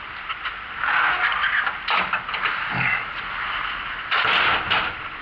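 Knocks and rattles of handling while walking through a doorway with a metal grille door. The loudest is a clatter of metal about four and a half seconds in.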